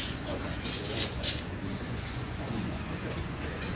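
Cutlery and crockery clinking, with two sharper clinks a little over a second in, over faint voices.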